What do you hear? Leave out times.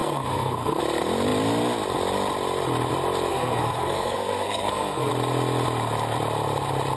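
Honda CRF450R's single-cylinder four-stroke engine under way on a dirt trail, its pitch stepping up and down as the rider works the throttle and gears.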